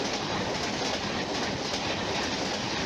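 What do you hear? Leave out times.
Indian Railways Kerala Express, hauled by a WAP-7 electric locomotive, approaching at speed and growing louder.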